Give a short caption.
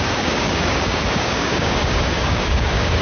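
Wind rushing over the microphone.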